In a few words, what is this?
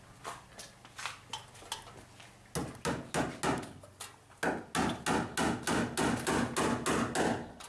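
hammer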